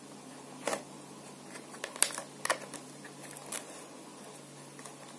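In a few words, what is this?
pipe fitting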